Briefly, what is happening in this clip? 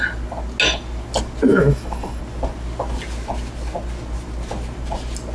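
Eating sounds at a table.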